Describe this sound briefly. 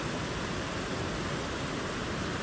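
Water spilling over a low weir into a shallow stream, a steady rushing.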